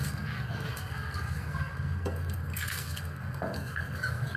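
Pot of water at a rolling boil on a gas stove, with a steady low rumble, as soaked basmati rice is dropped into it by hand; a few light clicks and knocks.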